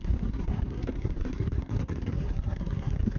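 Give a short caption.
A motorcycle cruising at highway speed, heard through the rider's on-bike camera microphone: a steady, loud rumble of wind buffeting, engine and road noise.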